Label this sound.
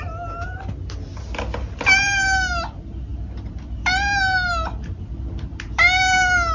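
cat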